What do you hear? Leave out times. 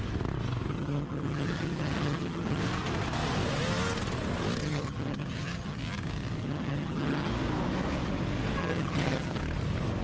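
Dirt bike engines revving hard and easing off in uneven bursts as the bikes pick their way through a rock garden, several overlapping.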